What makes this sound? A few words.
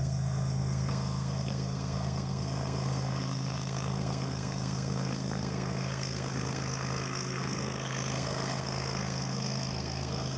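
airplane engine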